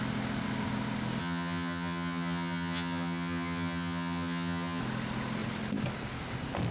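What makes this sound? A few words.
car engine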